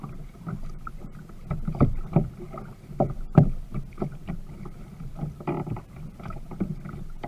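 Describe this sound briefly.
Water slapping and gurgling against the plastic hull of a Viking Profish Reload sit-on-top kayak as it is paddled.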